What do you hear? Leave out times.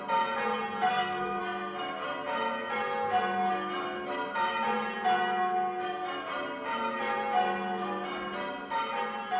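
A ring of church tower bells ringing changes, the bells struck one after another in a steady repeating rhythm.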